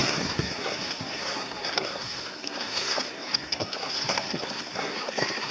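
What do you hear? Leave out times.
Water sloshing and splashing against the hull of a small boat under way, with wind buffeting the microphone.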